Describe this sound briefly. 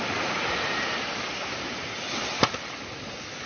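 Ocean surf washing, with wind buffeting the microphone and the level swelling and easing.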